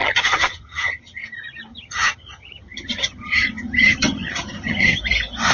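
Newly hatched Muscovy ducklings peeping: many short, high calls in quick, irregular succession. A faint low hum comes in about three seconds in.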